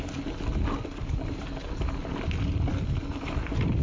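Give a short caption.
Mountain bike riding on a dirt singletrack: wind buffeting the microphone over the rumble of knobby tyres on dirt, with frequent rattling clicks and knocks from the bike.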